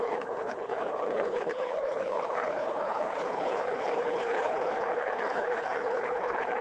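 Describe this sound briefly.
Skateboard sounds.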